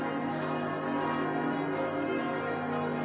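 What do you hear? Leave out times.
Large church bells swinging and ringing a continuous peal, with strikes coming close together and overlapping over a sustained wash of ringing tones. This is the devotional ringing for the Hour of Mercy.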